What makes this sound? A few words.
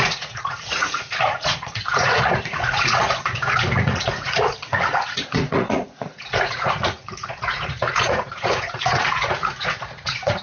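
water splashing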